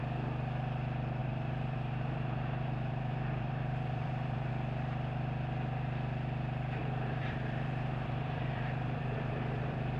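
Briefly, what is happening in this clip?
Pressure-washer spray hissing against a semi-truck's cab over a steady engine hum.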